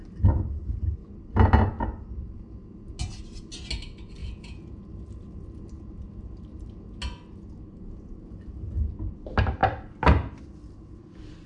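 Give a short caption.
A metal spoon clinking and scraping against a stainless steel pot while boiled cauliflower florets are lifted out, with knocks as the spoon and florets meet a ceramic plate.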